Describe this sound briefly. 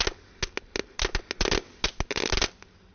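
Jumbo crackling fountain firework going off from a hole in the ground.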